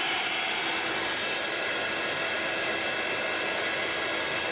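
Craft heat tool running steadily, its fan blowing hot air with an even hiss.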